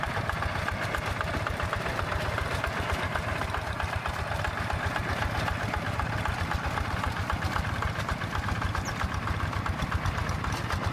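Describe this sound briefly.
Single-cylinder Yanmar diesel engine of a Quick G1000 two-wheel hand tractor running steadily with a fast, even beat while it pulls cage wheels and a leveling board through flooded paddy mud.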